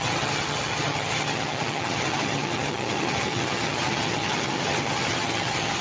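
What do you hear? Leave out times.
Sawmill saw and its drive engine running steadily, the blade cutting through timber.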